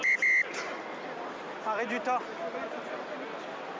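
A referee's whistle blown in two short blasts in quick succession near the start, over faint crowd noise, with faint distant voices about two seconds in.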